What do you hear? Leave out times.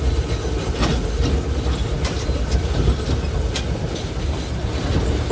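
Steam locomotive heard from inside its cab, running with a steady rumble and rattling clatter.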